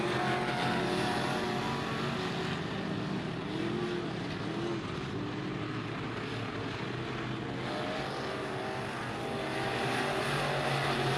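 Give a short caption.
Several dirt-track modified race cars' engines at racing speed, revving up and down as they go through the turns and down the straights.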